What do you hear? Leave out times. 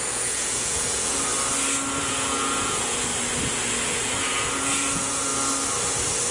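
Tormach CNC mill spindle machining an aluminium plate under a steady hiss of coolant spray.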